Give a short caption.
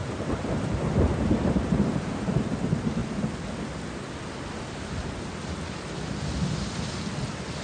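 Steady rain with thunder.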